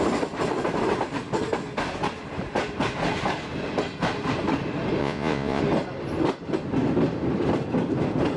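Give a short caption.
Moving passenger train's wheels clattering over the rail joints, heard from inside the coach.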